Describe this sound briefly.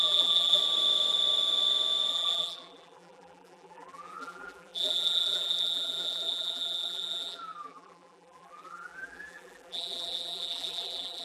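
CNC lathe turning a screw from bar stock under flood coolant.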